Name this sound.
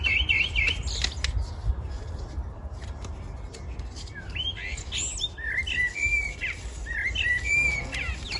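bird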